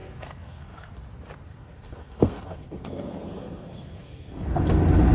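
Insects trilling steadily at a high pitch, with a single knock about two and a half seconds in. Near the end, the low rumble of a van's engine and road noise rises.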